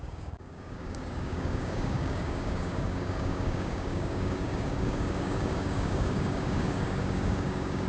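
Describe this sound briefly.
Honda Pop 110i's small single-cylinder engine running under way, with wind and road noise on the bike-mounted microphone.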